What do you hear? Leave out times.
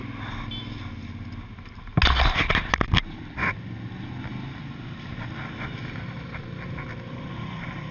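ATV engine running and changing pitch as it rides over rough, muddy forest trail.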